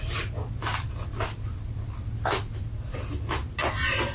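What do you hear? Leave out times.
A person eating at close range: chewing and mouth sounds with many short clicks.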